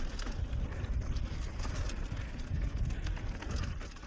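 Wind buffeting the microphone of a bike-mounted action camera as a mountain bike runs down a dirt trail, with tyre noise and short clicks and rattles over bumps. It eases off near the end as the bike slows.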